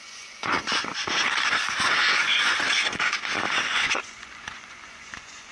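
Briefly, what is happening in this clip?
Handling noise on the camera microphone as the camera is turned around.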